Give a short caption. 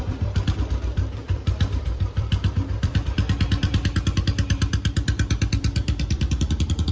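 Restored Royal Enfield Bullet's single-cylinder engine, just fired up, running with an even, rapid beat of exhaust pulses.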